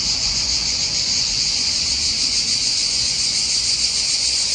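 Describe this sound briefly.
Cicadas droning in a steady chorus, one continuous high-pitched buzz.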